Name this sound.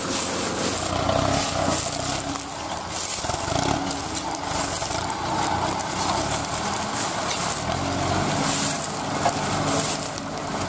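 tractor engine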